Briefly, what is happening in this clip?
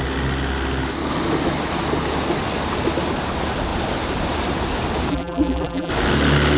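Evinrude 50 outboard motor running a boat under way.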